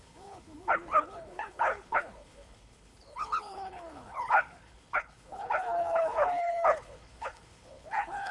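Leashed tazi sighthounds whining and yelping in short, repeated cries with rising and falling pitch. The dogs are straining at the leash, eager to be let loose on the chase.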